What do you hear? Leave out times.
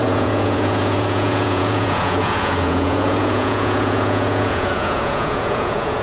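Heavy off-road truck diesel engine running under load and revving up and down repeatedly, with a few short sharp hisses.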